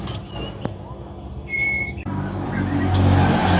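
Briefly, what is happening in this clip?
Flowerpecker (cabe-cabean) calling.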